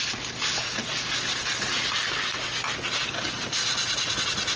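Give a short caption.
A paper tissue rubbed quickly back and forth to wipe thermal grease off a plastic downlight lens and fingers.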